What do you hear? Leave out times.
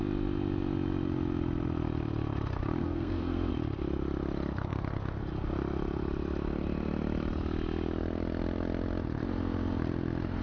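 125cc single-cylinder four-stroke pit bike engine running while being ridden, its revs rising and easing off with several brief dips.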